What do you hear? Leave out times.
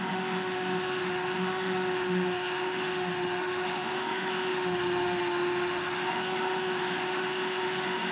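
Claas Jaguar 840 forage harvester chopping maize: a loud, steady high-pitched machine whine from the chopping cylinder and crop blower over a rushing hiss.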